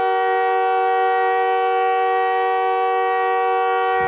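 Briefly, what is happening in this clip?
Montreal Canadiens' arena goal horn sounding one long, steady chord-like blast. It holds at an even pitch and loudness.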